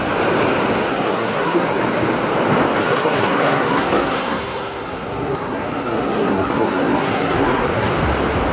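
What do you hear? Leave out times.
Ocean surf washing on a beach.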